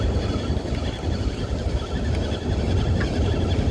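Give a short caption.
A small boat's motor running steadily, a low rumble with a faint even whine above it.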